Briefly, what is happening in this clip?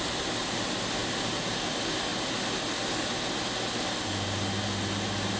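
Wide-body twinjet heard at close range from beneath its nose: a steady jet whine and rush.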